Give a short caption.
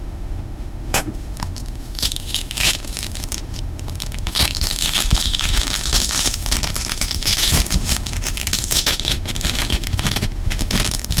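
Boiled brown eggshell being cracked and peeled off by hand close to the microphone.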